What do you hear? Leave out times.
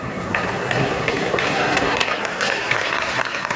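Crowd applauding.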